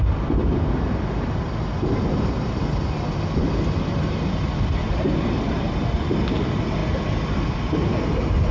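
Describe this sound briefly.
Steady low rumble of outdoor street noise.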